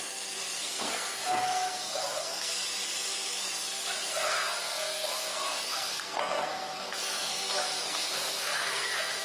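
Steady air hiss from an ABB IRB4600 robot cell handling cardboard cartons, with a few short whines and clicks from the moving arm and its gripper.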